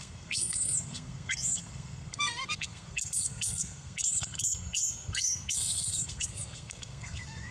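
Infant long-tailed macaque screaming in a rapid series of shrill squeals that rise and fall in pitch, followed near the end by a longer, lower cry. These are an infant's distress cries at being refused milk by its mother.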